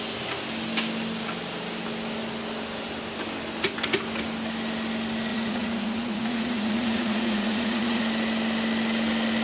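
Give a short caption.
FDM single-needle industrial sewing machine running at a steady speed while stitching a fabric panel.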